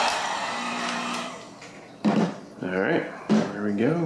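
Handheld electric heat gun blowing hot air to shrink heat-shrink tubing over soldered LED wire joints, a steady rushing with a faint motor hum, dying away over the first two seconds.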